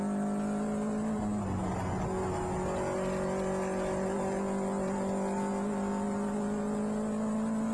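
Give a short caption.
Onboard engine of a PRB Clubman Seven-style race car running hard at high revs.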